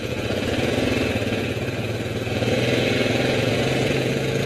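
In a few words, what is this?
ATV engine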